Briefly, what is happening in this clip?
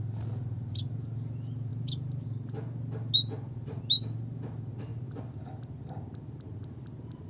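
White-headed munia giving scattered single high chirps.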